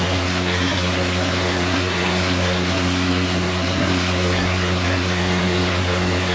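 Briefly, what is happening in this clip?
Passenger ferry's diesel engines running steadily at cruising speed, a deep even hum under the constant rush of the propeller wash churning behind the stern.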